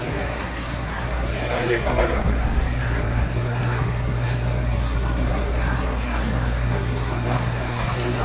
三民區港東里, Kaohsiung City - Traditional Market
Walking through the traditional market